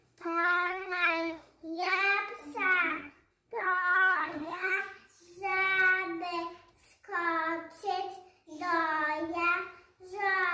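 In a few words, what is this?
child singing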